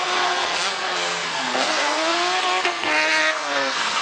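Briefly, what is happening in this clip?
BMW drift car's engine revving hard and falling back over and over as the throttle is worked through the slides, with its rear tyres squealing and skidding.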